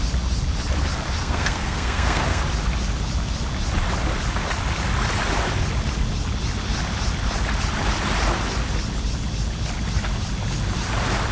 Sec., Chengtai Rd., Wugu Dist., New Taipei City - Tide of sound
Tide of sound
Zoom H4n+ Rode NT4
Wugu District, New Taipei City, Taiwan, 6 July 2012, ~19:00